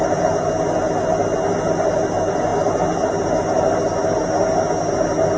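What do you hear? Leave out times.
Indesit front-loading washing machine in its spin cycle: the drum spinning with a steady, unchanging whir.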